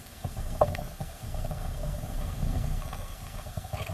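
Underwater: a motorised camera's drive starts about half a second in, a low rumble with a steady hum above it, and a sharp click just after.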